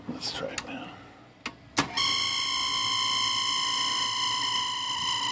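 IBM Model C typewriter's electric motor running with a loud, steady high-pitched squeal that starts suddenly about one and a half seconds in, just after a couple of clicks. The owner blames the dry motor, which he says needs flushing out.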